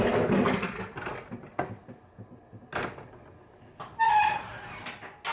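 Kitchen handling sounds: a cloth towel rubbing as hands are dried, a few sharp knocks, and a short pitched squeak about two-thirds of the way in.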